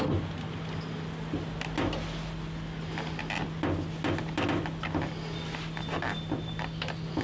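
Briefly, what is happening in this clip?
Hand rivet gun being squeezed again and again to set a 1/8-inch steel blind rivet through an aluminum pack-frame stay.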